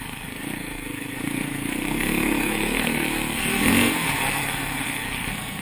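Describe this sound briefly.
KTM 525 EXC single-cylinder four-stroke enduro motorcycle being ridden, its engine note repeatedly rising and falling as the throttle opens and closes and it changes gear.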